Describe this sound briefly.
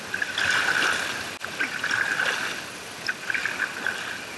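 Choppy seawater sloshing and gurgling against the hull of a skin-on-frame Greenland kayak, with irregular louder splashes from paddle strokes and waves.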